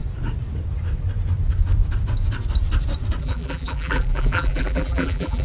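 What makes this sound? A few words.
dog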